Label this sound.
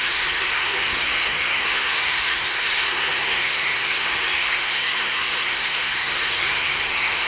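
car polisher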